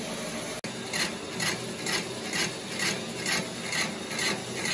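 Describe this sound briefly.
Colchester Chipmaster lathe running while its tool cuts a spinning cast iron flywheel: a steady mechanical running noise with a rasping cut.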